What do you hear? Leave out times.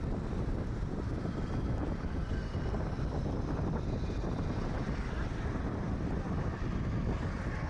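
Busy road traffic heard from among the vehicles.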